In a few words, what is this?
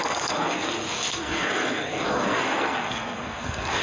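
ocean waves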